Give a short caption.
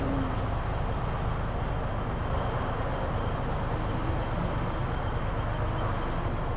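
Cabover semi truck's diesel engine, heard from inside the cab, pulling under load with the engine pitch stepping up and dropping back several times as it is shifted through the gears.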